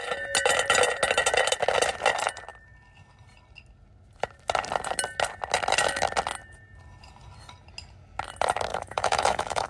This audio plays dog food poured into a bowl.
Food, Kibble